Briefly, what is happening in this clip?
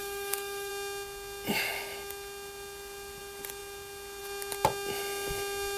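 A steady hum holding one pitch, with a few short knocks and scrapes over it.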